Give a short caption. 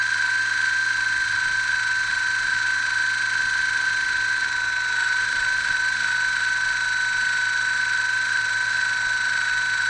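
Motor and propeller of a radio-controlled Hurricane model plane, heard from a camera mounted on the plane, running at a steady high whine.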